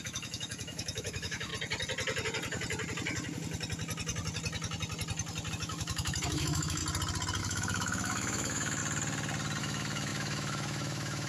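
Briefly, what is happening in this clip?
Quick G1000 two-wheel hand tractor's diesel engine running steadily under load while it drags a leveller through a flooded rice paddy.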